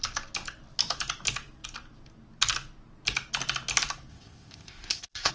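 Typing on a computer keyboard: quick bursts of keystrokes, with a pause of about a second near the end.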